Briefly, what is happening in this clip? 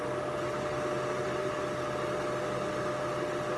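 Steady background hum with a constant tone and an even hiss, unchanging throughout, with no distinct knocks or scrapes standing out.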